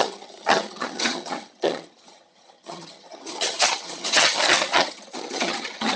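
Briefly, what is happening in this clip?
Texas Heeler puppies playing on a concrete floor: an irregular clatter of claws scrabbling and chew bones and a plastic tub being knocked about.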